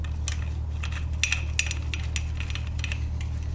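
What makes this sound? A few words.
bolts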